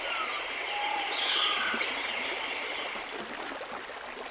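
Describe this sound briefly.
Steady rush of running water.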